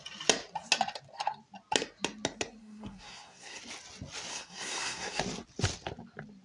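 Thin plastic carrier bag rustling and crinkling as handfuls of pumpkin pulp are dropped into it, with a run of sharp crackles and taps and a denser stretch of crinkling near the middle.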